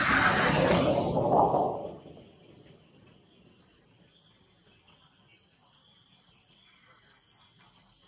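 Steady high-pitched insect drone, with a short chirp repeating about once a second from midway on. A loud rushing noise at the start fades out about one and a half seconds in.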